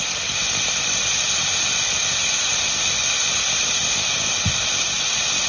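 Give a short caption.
Heated iron ball sizzling with a loud, steady hiss as water is poured onto it in a small glass and boils off as steam; the heat shock cracks the glass.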